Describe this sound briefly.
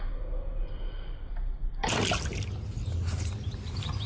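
A French bulldog chewing and mouthing a wet rubber fish toy.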